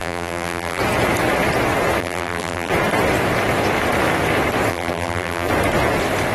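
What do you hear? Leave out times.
Steady rain falling: an even hiss with scattered drops ticking on nearby surfaces.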